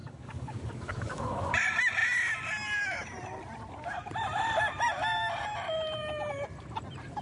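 Gamecock roosters crowing, several calls overlapping and following one another from about one and a half seconds in until near the end, with hens and roosters clucking.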